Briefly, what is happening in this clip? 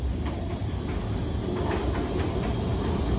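PATH PA5 subway train running in the underground station.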